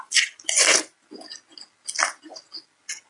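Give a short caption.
Close-up eating sounds of a person having bakso (Indonesian meatball soup) with rice vermicelli: irregular wet chewing and smacking.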